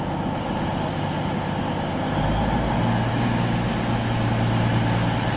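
Class 220 Voyager diesel multiple unit standing at the platform, its underfloor Cummins diesel engines idling with a steady low hum. The engine note shifts and grows a little louder about halfway through.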